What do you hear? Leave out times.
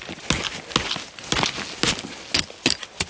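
A knife chopping at a wooden stick.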